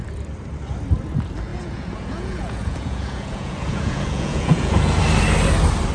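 A car driving past close by on the road, its tyre and engine noise building to a peak near the end. Faint voices of passers-by are heard in the first half.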